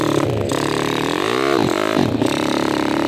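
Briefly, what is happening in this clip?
Kawasaki KLX dirt bike with a 177 cc stroker single-cylinder four-stroke engine, revving up and down over and over as it is ridden hard around a dirt track.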